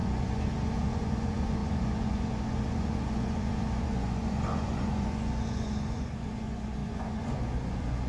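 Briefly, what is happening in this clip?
Heavy diesel engine running steadily.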